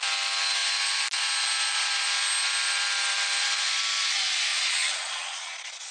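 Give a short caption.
Norwood LumberPro HD36 portable band sawmill running, its engine-driven band blade sawing lengthwise through a log.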